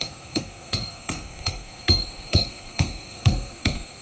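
Peg hammer driving a titanium tent peg into the ground: ten sharp, evenly paced blows, about two and a half a second, with a short metallic ring after several of them.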